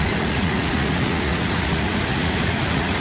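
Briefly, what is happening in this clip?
Kaveri river in heavy flood pouring over rocky waterfalls.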